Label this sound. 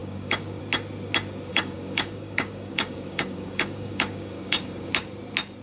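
hammer on anvil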